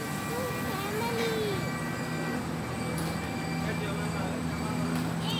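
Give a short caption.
Carousel running, with a steady low mechanical hum from its drive under the ride.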